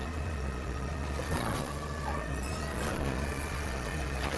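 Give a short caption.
Natural-gas automated side-loader garbage truck working its lifting arm: the engine and hydraulics run with a steady whine while recycling carts are lifted, dumped and set down in a series of knocks and bangs, with a few short air hisses.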